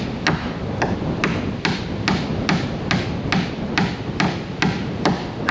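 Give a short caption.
A hammer nailing wooden siding boards.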